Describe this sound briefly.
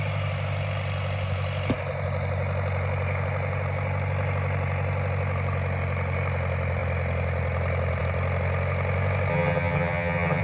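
A 1956 Case VAC tractor's four-cylinder engine running steadily at low speed as the tractor is driven across grass.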